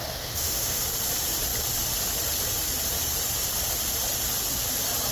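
Water pouring from an artificial rock waterfall into a swimming pool: a steady rushing splash that gets louder about half a second in.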